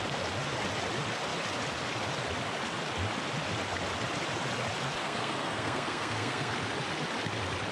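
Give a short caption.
Pond water rushing steadily through the breach torn in a beaver dam, draining the pond.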